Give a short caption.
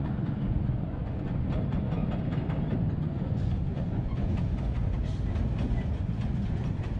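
Motorbike ride on a road: engine and road noise run throughout.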